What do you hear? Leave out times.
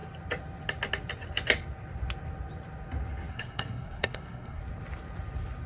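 Hand caulking gun clicking as its trigger is worked against concrete blocks.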